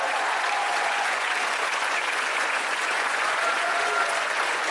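Large audience applauding steadily, with a brief voice over it about three and a half seconds in.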